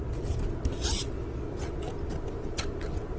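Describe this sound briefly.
Two pairs of scissors snipping and clicking open and shut, close-miked, their blades scraping against each other.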